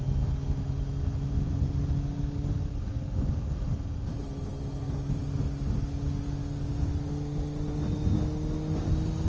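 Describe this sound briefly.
Yamaha YZF600R's inline-four engine running under way, its tone rising slowly and steadily, over a low rumble of wind and road noise.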